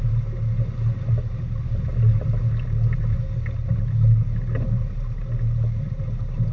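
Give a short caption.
A small sailboat under way: steady wind buffeting on the microphone over water rushing along the hull, with scattered light knocks and ticks.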